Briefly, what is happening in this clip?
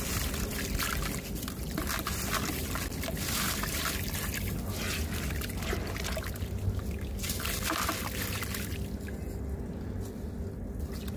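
Wet, gritty sandy clump crumbled by hand over a bucket of water: sand grains and small lumps trickle and splash into the water with a steady crackle. There are a few louder moments.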